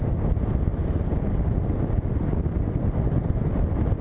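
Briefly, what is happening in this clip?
A Phoenix bass boat's outboard motor running steadily at speed, mixed with wind noise on the microphone and the hull running over the water.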